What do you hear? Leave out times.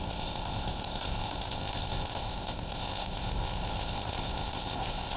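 Electric arc welding on a steel frame: the arc crackles and sputters steadily, with many sharp pops over a constant hiss.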